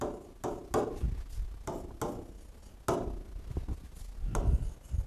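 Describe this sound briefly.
Stylus tapping and scraping on the glass face of an interactive smart board during handwriting.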